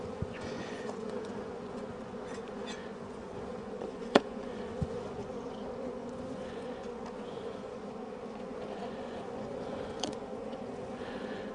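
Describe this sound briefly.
Honeybees buzzing around an open hive: a faint, steady hum.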